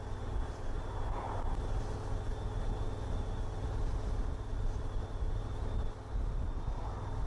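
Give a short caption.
Honda XL750 Transalp's parallel-twin engine running on the move, with a steady low rumble of engine and road noise picked up by a bike-mounted action camera.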